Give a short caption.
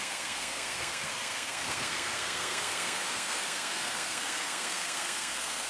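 Hail and heavy rain pelting an asphalt street: a dense, steady hiss of countless small impacts.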